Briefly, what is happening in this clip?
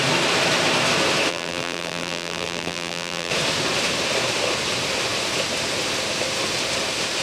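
Crushed-rock ballast pouring from a quarry loading bin's chute into a railway hopper wagon.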